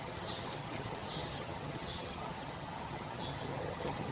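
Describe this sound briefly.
Small birds chirping faintly: short, high chirps at irregular intervals, a few louder ones standing out, over a steady low background hiss.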